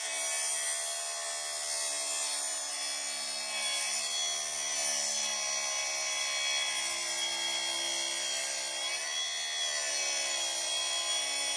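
Makita 36-volt (twin 18 V) brushless cordless track saw running and cutting through plywood along its guide rail. It gives a steady high motor whine whose pitch sags briefly twice, about four and nine seconds in, as the blade takes load, then breaks off suddenly at the end.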